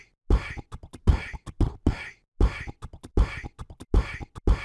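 Outro beat: a short beatbox-like percussive pattern of deep kick hits and hissy snare-like bursts, looping about every two seconds.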